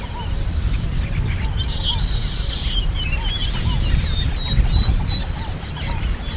Angostura-San Sebastián, San Zenón, Magdalena, Colombia - Ciénaga San Zenón
Una angosta carretera de tierra en medio de la ciénaga de San Zenón, poblada por pájaros y otras especies aacuáticas.
April 2022